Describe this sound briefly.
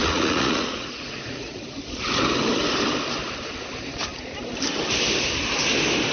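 Small sea waves washing onto a pebble beach.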